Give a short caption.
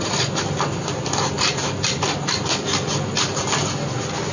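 Sheets of paper being folded, creased and rubbed flat by hand on a wooden tabletop.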